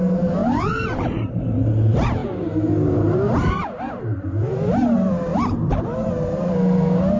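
FPV freestyle quadcopter's brushless motors (T-Motor F60 Pro IV 1750kv) spinning HQProp Ethix S3 propellers, heard from the drone's own onboard camera: a whining motor pitch that sweeps sharply up and falls back every second or two as throttle is punched and cut, with steadier stretches between.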